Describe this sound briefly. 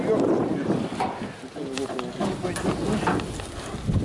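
Indistinct voices of a few people at work.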